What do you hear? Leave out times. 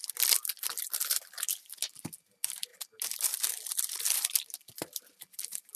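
Crinkling and tearing of 1986 Fleer trading-card pack wrappers handled and ripped open by hand, in irregular bursts of crackle.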